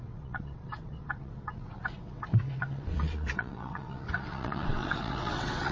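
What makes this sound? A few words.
turn signal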